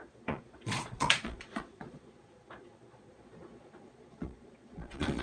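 Wooden sauna wall panels being handled: a handful of short knocks and scrapes, the loudest a little over half a second in and again about four and a half seconds in.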